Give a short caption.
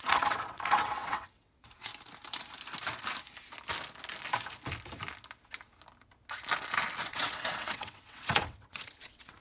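Clear plastic bags crinkling and crackling as plastic model-kit sprues inside them are handled.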